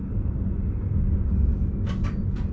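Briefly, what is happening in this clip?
Inside the driver's cab of a Stadler RABe 515 'Mutz' electric multiple unit rolling slowly over points into a station: a steady low rumble with irregular sharp clicks and knocks.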